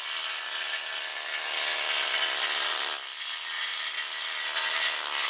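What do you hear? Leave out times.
Pneumatic needle gun hammering rust and scale off the inside of a rusted steel tractor wheel rim.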